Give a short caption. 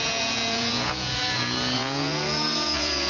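Nitro engine and rotor blades of a large radio-controlled helicopter flying 3D aerobatics. The pitch keeps rising and falling as the engine loads and the helicopter sweeps past.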